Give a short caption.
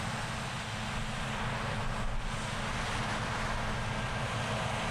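Claas Lexion 770 TT combine harvester running under load while harvesting grain.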